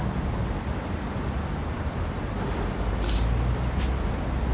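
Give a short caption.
Steady low rumble of city traffic.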